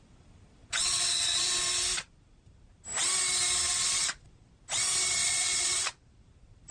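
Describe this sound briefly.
A series of sharp taps, a mallet striking a punch to mark screw holes.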